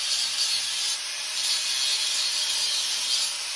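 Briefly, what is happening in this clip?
Stick-welding arc burning a 1/8-inch 7018 electrode at about 108 amps on a vertical-up weld.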